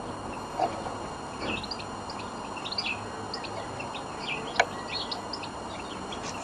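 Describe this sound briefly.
Small songbirds chirping: short high calls scattered throughout.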